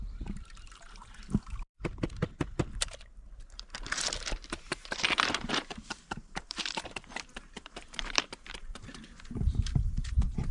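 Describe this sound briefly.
Liquid splashing.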